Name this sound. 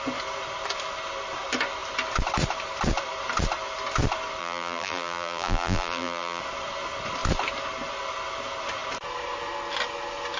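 angle grinder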